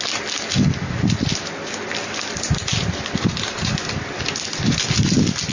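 Hands fiddling with small gold-plated butterfly earrings close to the microphone: an irregular crackling rustle of many small clicks, with soft low thuds.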